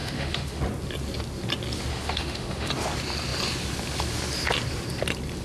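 Close-miked chewing and wet mouth clicks of a person eating curry and rice, with scattered short smacks over a low steady hum.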